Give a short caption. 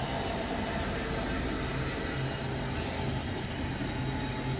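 Freightliner locomotive-hauled container train passing through a station at speed: a steady rolling rumble with wheel noise and a low hum from the long rake of container flat wagons.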